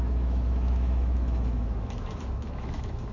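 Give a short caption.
Alexander Dennis Enviro400H MMC diesel-electric hybrid double-decker bus heard from the lower deck while driving, its drivetrain running with a steady whine over a deep rumble.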